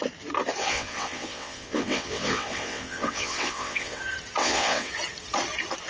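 Hands squeezing and kneading wet sand in a plastic basin: irregular wet squelches and gritty crunches, with the loudest squelch about four and a half seconds in.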